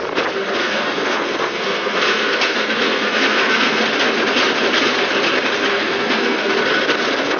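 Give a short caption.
San Francisco cable car running along its tracks: a steady rattling clatter of steel wheels on the rails, with many small clacks.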